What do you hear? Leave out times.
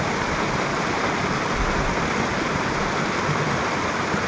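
Fast-flowing mountain creek rushing steadily and evenly.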